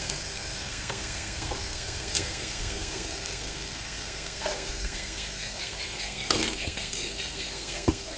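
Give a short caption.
Small urad dal and rice flour bondas deep-frying in hot oil in an iron kadai, a steady sizzle as they are fried until browned and crisp. A few light clicks of a slotted steel spoon stirring them against the pan.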